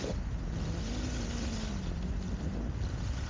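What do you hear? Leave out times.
Wind rushing and buffeting over the microphone of a camera carried by a skier at about 40–48 km/h, with the hiss of skis sliding fast over groomed snow.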